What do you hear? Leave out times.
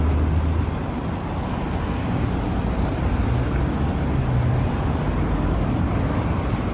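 Departing Boeing 787's jet engines at climb power, a steady, broad rumble, mixed with wind buffeting the microphone.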